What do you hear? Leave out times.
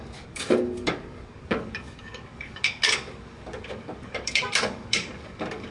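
Irregular sharp metallic clinks and knocks as a metal bracket and its bolts are handled and fitted against a metal catalytic converter shield under the vehicle, some with a brief ring.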